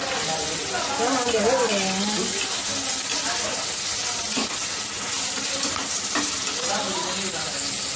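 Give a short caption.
Sliced onions sizzling as they fry in oil in an aluminium pressure cooker, stirred with a perforated steel skimmer that clicks and scrapes against the pot several times.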